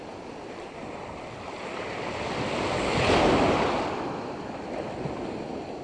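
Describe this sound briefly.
Sea surf breaking on the beach.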